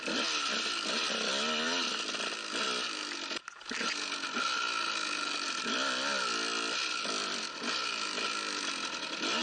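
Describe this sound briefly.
Dirt bike engine revving hard under throttle, its pitch rising and falling over and over as the rider works the throttle and gears.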